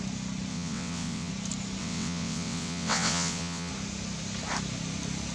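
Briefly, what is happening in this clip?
A steady low hum.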